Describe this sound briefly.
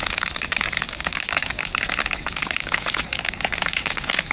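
Bonfire of old scrap wooden boards burning, the wood giving a dense, steady crackle of many small rapid pops.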